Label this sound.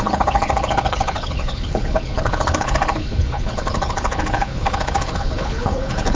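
scissors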